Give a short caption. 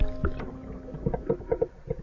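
Muffled underwater sound picked up by a submerged camera.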